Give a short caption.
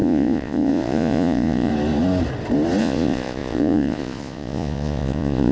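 Dirt bike engine on an enduro trail, heard on board, revving up and down repeatedly under throttle, with a few sharp knocks as the bike goes over rough ground.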